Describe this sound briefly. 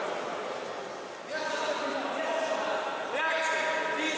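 Indistinct men's voices talking in the background.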